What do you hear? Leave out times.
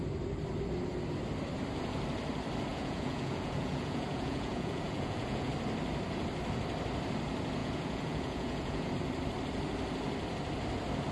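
Laser cutting machine running as its gantry head cuts glove shapes from quilted fabric: a steady, even machine noise with a low hum.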